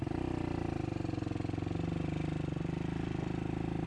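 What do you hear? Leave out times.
Dirt bike engine running steadily while being ridden, heard close up from the bike itself.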